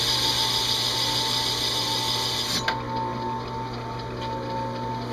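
Drill press running with a steady hum while its spinning abrasive disc is pressed onto an aluminium dash panel, giving a loud scrubbing hiss as it grinds one swirl of an engine-turned pattern. The disc is lifted off about two and a half seconds in with a click, leaving the drill press running on its own.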